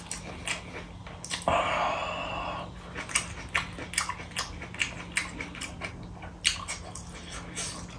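Close-miked chewing of a mouthful of rice and curry: a string of short wet mouth clicks and lip smacks. About two seconds in comes one louder, drawn-out mouth sound lasting about a second.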